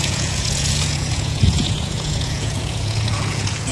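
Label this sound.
car engine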